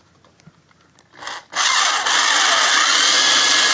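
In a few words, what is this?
electric drill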